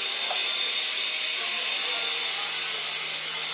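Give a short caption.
Small remote-control toy helicopter in flight.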